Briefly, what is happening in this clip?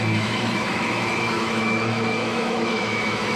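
Kirby upright vacuum cleaner running steadily as it is pushed back and forth over carpet, a steady high whine over the motor noise.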